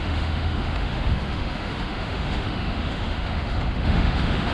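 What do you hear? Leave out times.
Heavy rain falling in a strong wind, heard as a steady rushing hiss, with wind buffeting the microphone in a low rumble.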